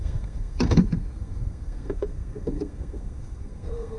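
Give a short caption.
Wind buffeting the microphone with a steady low rumble, and a few knocks and clunks on a plastic fishing kayak.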